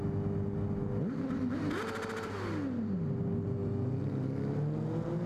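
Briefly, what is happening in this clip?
Sport motorcycle engines in an underpass.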